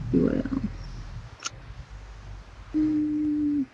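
A person's wordless voice sounds: a short murmur about half a second in, then a steady held hum for about a second near the end that dips at its close. A single sharp click comes between them.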